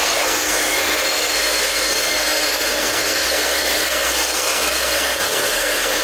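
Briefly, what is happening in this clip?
Handheld hair dryer running steadily on high, blowing wet acrylic pour paint outward across the canvas to open a bloom, its whoosh dipping slightly now and then as it is moved.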